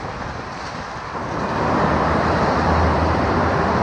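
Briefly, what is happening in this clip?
Heavy road traffic from close alongside: lorries and buses running past with a steady noise of engines and tyres.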